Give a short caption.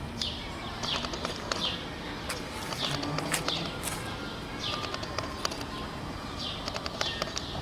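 A small bird chirping.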